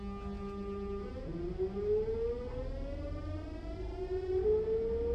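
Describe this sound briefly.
Sotetsu New 7000 series train's VVVF inverter and traction motors, heard from above them in the car, pulling the train away.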